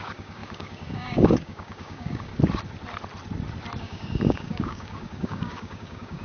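A small engine idling steadily with an even low pulse, under a few louder bursts of voices about one and a half, two and a half and four and a half seconds in.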